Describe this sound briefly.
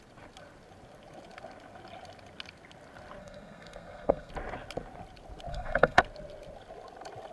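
Underwater sound picked up through an action camera's housing: a steady dull hum with scattered sharp clicks and knocks.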